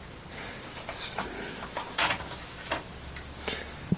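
Plastic air filter housing being handled and pushed onto a small engine's carburettor: a few light clicks and knocks, the sharpest about two seconds in.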